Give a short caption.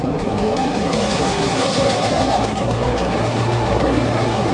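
Clyde-built T-class diesel locomotive's two-stroke diesel engine running close by: a steady low drone.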